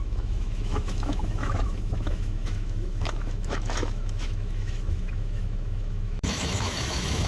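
Plastic grocery bags rustling and knocking as they are lifted and set down inside a car, over a low steady hum. About two-thirds in, this cuts suddenly to a steady rush of outdoor noise.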